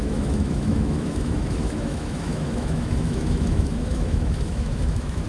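Steady low rumble of wind buffeting the microphone aboard a vessel at sea.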